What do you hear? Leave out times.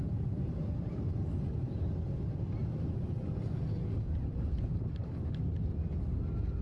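Boeing 777-300ER cabin noise on final approach and landing: the steady low rumble of its GE90 engines and the airflow, heard from a seat over the wing.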